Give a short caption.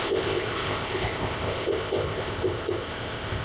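JR 209 series electric multiple unit accelerating away and running past, with wheels clicking over the rail joints faster as it gathers speed and the traction motors whining upward in pitch.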